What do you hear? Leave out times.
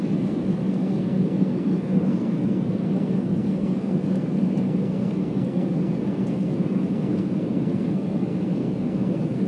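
Steady cabin drone of an Airbus A319's CFM56 turbofan engines and rushing airflow, heard from a seat by the wing during the descent to land, with a low steady hum in it.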